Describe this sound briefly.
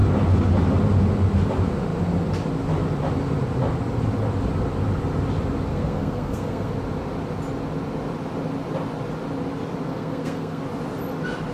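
Tram slowing to a halt and standing with a steady electrical hum.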